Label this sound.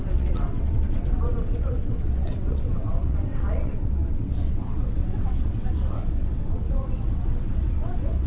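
ferry engine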